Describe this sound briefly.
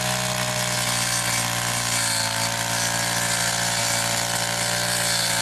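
Push-type wheeled brush cutter's 52cc two-stroke engine running at high throttle as its spinning head cuts grass.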